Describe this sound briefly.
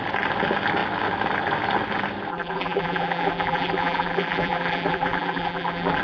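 Carrot slices boiling in water in a stainless steel pot, a steady bubbling.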